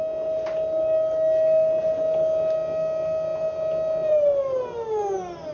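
Stepper motors of a homemade GoTo drive on a 12-inch SkyWatcher Dobsonian telescope slewing: a steady whine that falls in pitch about four seconds in as the motor slows to a stop. A short click sounds about half a second in.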